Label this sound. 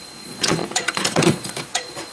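strobe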